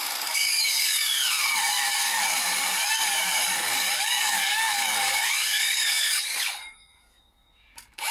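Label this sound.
circular saw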